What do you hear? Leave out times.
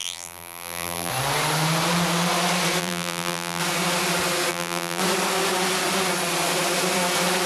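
A quick series of beeps.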